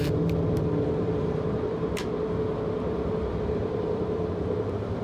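A low steady drone fading slowly, with one sharp click about two seconds in.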